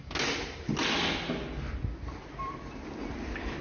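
Aluminium-framed glass entrance door being unlatched and pushed open by its bar: a click about a third of a second in, then a louder clack with a short ring about a second in.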